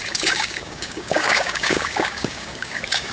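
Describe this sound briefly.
Shallow muddy water splashing and sloshing in irregular bursts as hands and a mesh basket scoop through the mud, with water trickling and a few sharp clicks in between.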